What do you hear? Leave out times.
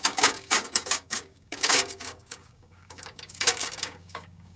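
Bent steel bumper of a 1987 GMC Jimmy being shifted by hand on wood blocks over concrete.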